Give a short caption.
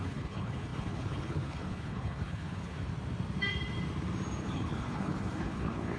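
City street traffic.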